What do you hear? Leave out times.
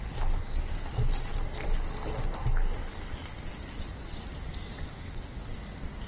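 Whole peeled Hallabong on wooden chopsticks being rolled through hot sugar syrup in a pot: a sticky crackling and squishing from the syrup.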